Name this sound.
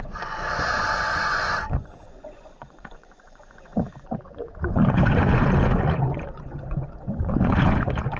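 scuba regulator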